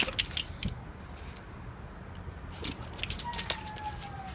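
Two big dogs, a pit bull and a Tosa, scuffling in play, with their claws clicking and scraping on concrete; the scuffle is loudest at the very start and then settles into scattered taps. A faint falling whine is heard near the end.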